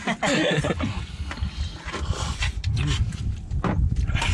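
A low, uneven rumble with a few sharp knocks near the end, after a brief voice in the first second.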